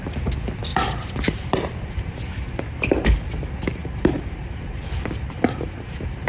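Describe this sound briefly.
A pickleball rally.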